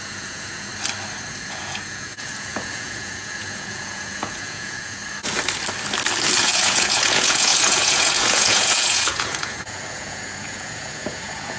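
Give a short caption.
Water boiling in a pot.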